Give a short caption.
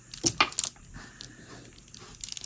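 Strand of large, heavy beads clicking against one another as it is handled, in scattered light clicks.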